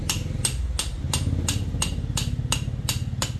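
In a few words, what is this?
hammering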